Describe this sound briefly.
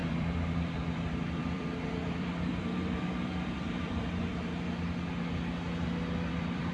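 Vehicle engine and tyre-on-road noise heard from inside the cabin while driving, a steady low hum.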